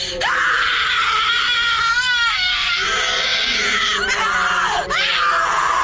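Shrill, high-pitched screaming: about four long screams, each swooping up at the start and falling away at the end, with brief breaks between them.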